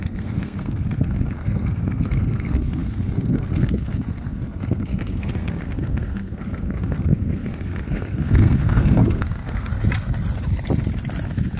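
Wind buffeting the microphone while skating across clear lake ice: a steady low rumble, a little louder about eight and a half seconds in.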